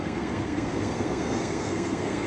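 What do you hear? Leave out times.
Helicopter running steadily, a loud, unbroken mechanical drone with no change in pitch.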